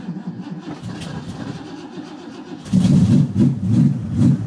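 Ford 351 Windsor V8 cranked on the starter for about three seconds, then catching and firing into a loud, uneven run. A cold start at −7 °C on choke after two months standing, heard from inside the car's cabin.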